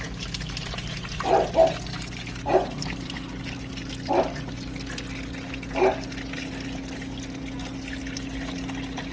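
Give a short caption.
Water trickling steadily over the wet background of a planted terrarium, over a steady low hum from its pump.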